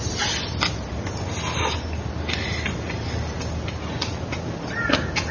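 Close-up eating sounds: chewing a bite of rice wrapped in crisp roasted seaweed, with small sharp clicks of wooden chopsticks against a plastic container. About five seconds in, a bird starts calling, a quick run of short repeated calls.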